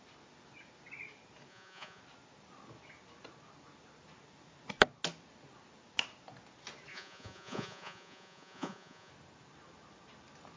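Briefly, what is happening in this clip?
Scattered small clicks, taps and rustles of paper SIM-card packs and cards being handled.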